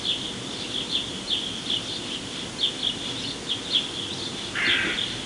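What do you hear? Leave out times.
Many small birds chirping continuously in a dense, high chatter.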